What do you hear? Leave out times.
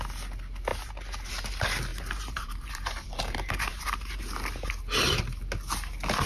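Paper and card handled by hand, with a run of short rustling, crinkling and tearing sounds and small taps.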